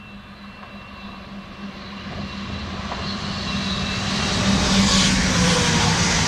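Chiltern Railways Class 168 diesel multiple unit approaching and passing under a bridge. Its diesel engine hum and the rush of its wheels on the rails swell steadily, loudest about five seconds in.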